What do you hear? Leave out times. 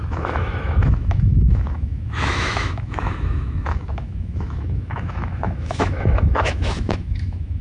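Footsteps of a person walking on a packed dirt forest trail, an uneven run of soft crunches and scuffs.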